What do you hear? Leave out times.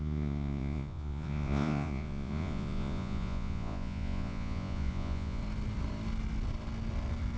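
KTM 1290 Super Duke R's V-twin engine pulling steadily, broken by several sharp throttle blips that rise and fall quickly as the rider lifts the front wheel into wheelies. Steady wind rush on the helmet camera.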